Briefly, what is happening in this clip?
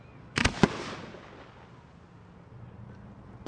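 Aerial fireworks bursting overhead.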